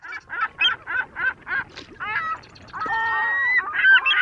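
Birds calling: a quick run of harsh repeated calls, about three a second, then several birds calling over one another.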